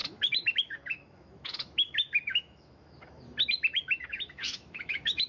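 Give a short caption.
Caged decoy bulbul singing short bubbly phrases of quick warbled notes again and again, mixed with single sharp call notes.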